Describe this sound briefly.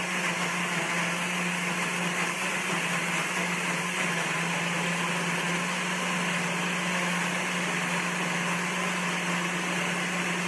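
Countertop blender running steadily, blending a thin sauce.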